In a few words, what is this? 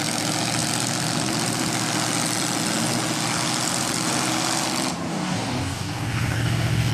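truck engine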